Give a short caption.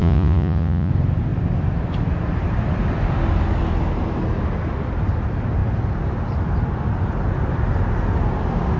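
Street traffic noise: motor vehicle engines running steadily with a constant low hum.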